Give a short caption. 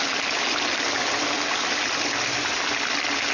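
Fish pieces wet with a yogurt-and-lemon marinade deep-frying in hot oil in a karahi: a steady, dense sizzle and crackle as the moisture boils off.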